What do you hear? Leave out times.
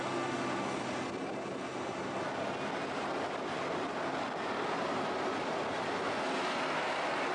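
Casey Jr. Circus Train running along its track.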